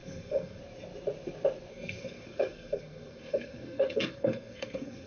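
Irregular light taps and clicks of small tools and a wire hook being handled on a tabletop, about one or two a second, with a louder knock near the end.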